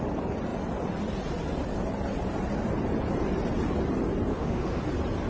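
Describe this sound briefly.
Continuous deep rushing roar of a nuclear explosion's rumble and blast wind.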